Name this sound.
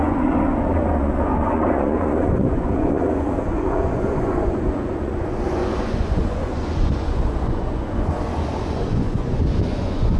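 engine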